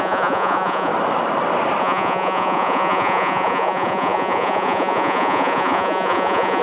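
Steady, even rushing outdoor ambience with no distinct events, the broad wash of wind and distant town noise.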